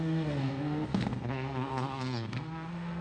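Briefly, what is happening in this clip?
Rally car engine revving hard on a gravel stage, its pitch climbing and dropping several times with gear changes and lifts as the car slides past.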